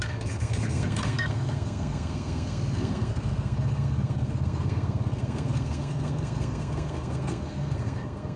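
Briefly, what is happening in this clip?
Metal spray-paint cans clinking now and then as they are handled, a few sharp clicks.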